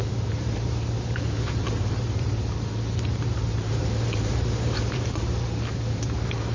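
Steady low hum of room tone, with a few faint small clicks.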